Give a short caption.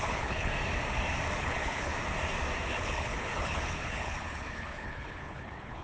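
Two coupled Jakarta–Bandung high-speed trainsets (KCIC400AF) passing at speed.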